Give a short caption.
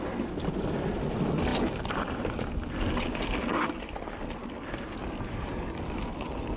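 Mountain bike rolling fast over dirt singletrack and gravel: tyre noise, wind rumble on the microphone, and scattered clicks and knocks from the bike over bumps.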